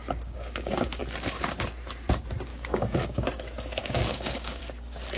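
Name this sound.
shrink wrap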